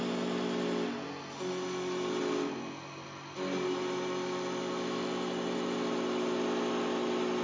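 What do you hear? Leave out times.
Camel CNC wood lathe turning a wooden spindle blank, running with a steady whine of several held pitches while its cutter shaves the wood.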